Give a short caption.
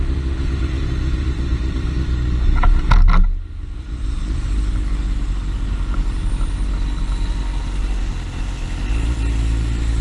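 2006 Suzuki GSX-R1000 sport bike engine with a Yoshimura exhaust running at low revs while the bike rolls slowly.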